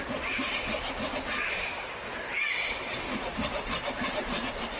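A hand saw cutting wood in slow, even strokes about a second apart, three of them in the first few seconds, with light rustling over them.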